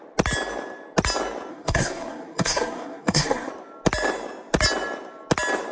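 Glock 20 Gen 4 10mm Auto pistol fired in steady rapid succession, nine shots about 0.7 seconds apart. Each shot is followed by the ringing clang of a struck steel target.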